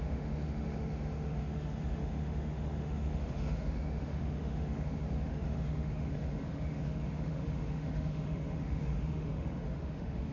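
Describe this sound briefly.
Scania L94UB single-deck bus heard from on board while driving, its diesel engine giving a steady low drone over continuous road noise.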